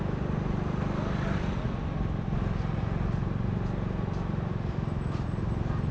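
Motor scooter's small engine running steadily while riding at low speed, an even low hum.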